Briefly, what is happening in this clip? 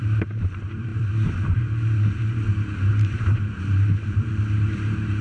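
Jet ski under way at speed, its engine running at a steady pitch under the rush of spray and water against the hull.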